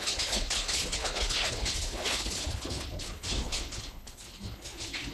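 Household pets making loud, continual noise, loudest at first and easing off near the end.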